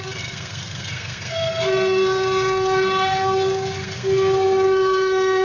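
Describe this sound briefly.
GE diesel-electric locomotive approaching a level crossing, its engine rumble growing steadily louder.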